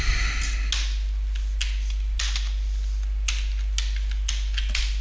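Irregular keystrokes on a computer keyboard, a dozen or so separate clicks as code is typed, over a steady low electrical hum.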